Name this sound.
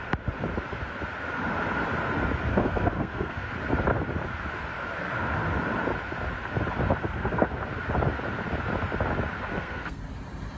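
wind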